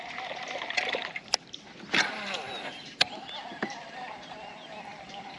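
Casting from a kayak toward bank cover: two sharp clicks of the fishing tackle with a short rush of noise between them, over a faint waterside background with chirping.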